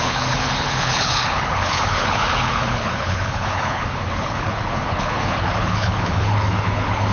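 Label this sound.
bus engine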